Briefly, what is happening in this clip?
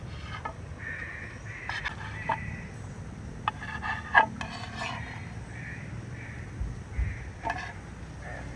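Cooking utensil working in a pot or pan: irregular metallic clicks and knocks with runs of short rasping scrapes, as in stirring and scraping food.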